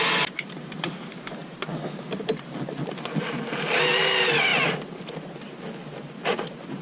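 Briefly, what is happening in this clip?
Cordless drill driving a screw extractor into a stripped steering-wheel bolt.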